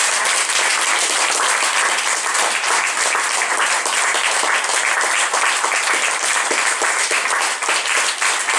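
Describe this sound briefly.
A small audience applauding steadily, many hands clapping close together.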